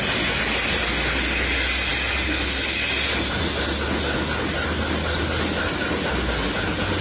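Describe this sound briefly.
Steady mechanical hiss over a low hum.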